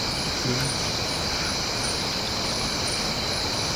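Night-time crickets: a steady high-pitched trill with a faint chirp repeating about twice a second.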